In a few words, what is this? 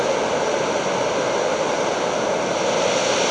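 storm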